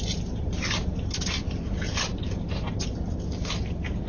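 Crispy fried chicken being bitten and chewed close to the microphone, with irregular crunches several times a second.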